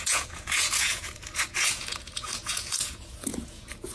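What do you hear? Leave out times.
Packaging being torn open and crinkled by hand, in irregular bursts of rustling, tearing and sharp clicks.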